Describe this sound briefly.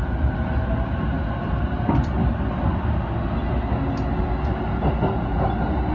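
Cabin sound of a JR East E233-series electric train pulling away and gathering speed: steady rumbling running noise with a faint whine from the traction motors that slowly rises in pitch, and occasional sharp clicks from the wheels on the track.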